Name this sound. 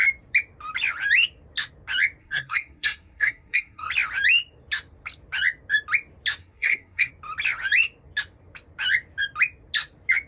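cockatiel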